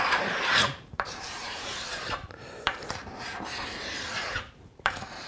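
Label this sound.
wood scraping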